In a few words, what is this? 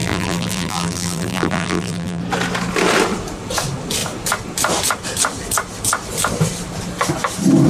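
knife chopping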